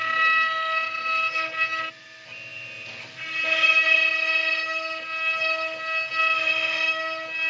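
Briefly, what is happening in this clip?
Spindle of a STYLECNC STG6090 mini CNC router running at speed while its bit carves raised lettering into a wood board: a steady, high, pitched whine.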